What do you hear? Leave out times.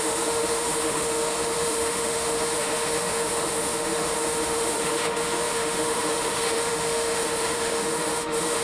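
Airbrush hissing as it sprays paint, over a steady motor hum from the spray booth equipment. The hiss cuts out briefly several times as the trigger is let go.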